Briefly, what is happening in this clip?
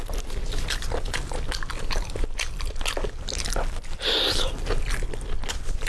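Close-miked biting and chewing of a braised pork trotter, with dense sharp mouth clicks throughout and a few longer, noisier smacking or tearing sounds.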